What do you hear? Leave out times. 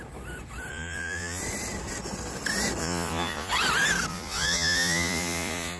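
Losi LMT King Sling RC monster truck's brushless electric motor whining, its pitch rising and falling over and over as the truck speeds up and slows down around the track, over the scrabble of its tyres in loose dirt.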